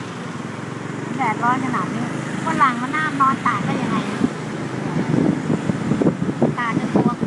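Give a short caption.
Wind buffeting the microphone over the running engine of a motorcycle taxi as the bike rides through town.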